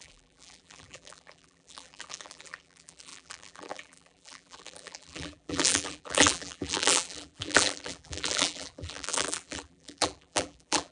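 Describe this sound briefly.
Thick white slime being pressed, folded and stretched by hand, giving a fast, fine crackling and popping.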